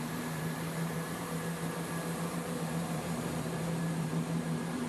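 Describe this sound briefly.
ScotRail Class 170 Turbostar diesel multiple unit, its underfloor MTU diesel engines running steadily.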